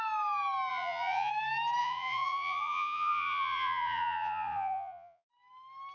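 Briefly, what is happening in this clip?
Two Hungarian ambulance sirens wailing together, rising and falling out of step.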